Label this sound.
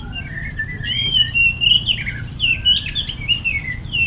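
bird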